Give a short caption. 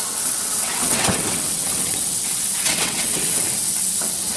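Electric commuter train starting away from the platform.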